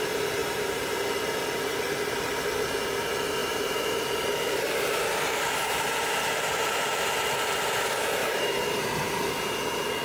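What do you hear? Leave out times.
Electric hair dryer running steadily, blowing over a wet dog's coat: a constant rush of air with a motor whine.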